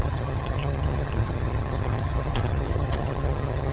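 A man drinking from a plastic water bottle, over a steady low hum, with a few faint clicks.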